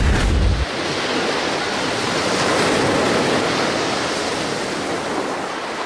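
Sea surf washing on a shore: a steady rushing that swells about two and a half seconds in and slowly fades.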